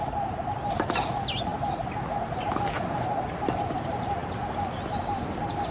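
Birds chirping, with short falling calls scattered through and a cluster near the end, over a steady hum. Four sharp knocks of a tennis ball being struck in a rally come a second or two apart.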